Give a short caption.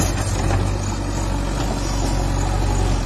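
JCB backhoe loader's diesel engine running under work as the machine drives through loose soil and pushes it with its front loader bucket.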